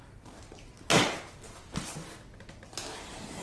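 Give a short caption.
A cardboard shipping box being opened and unpacked by hand: irregular knocks and scrapes of cardboard, with longer rustling stretches of packing material.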